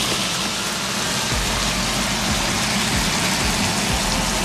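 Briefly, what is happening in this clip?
Shrimp sizzling in hot oil in a frying pan.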